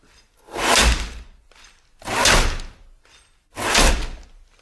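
Ice saw cutting through thick lake ice in slow, even strokes, about one every second and a half. There are three strokes, each a noisy push that swells and fades.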